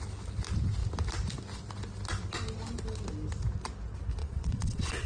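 Plastic bubble wrap crinkling under a hand, with irregular sharp crackles.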